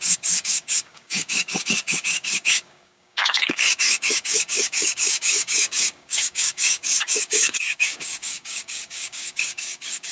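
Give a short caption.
Aerosol spray can being shaken.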